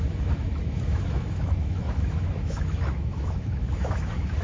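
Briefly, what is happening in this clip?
Wind buffeting the microphone outdoors: a steady, fluctuating low rumble with no distinct events.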